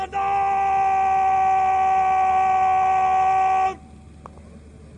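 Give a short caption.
A brass fanfare: a short note.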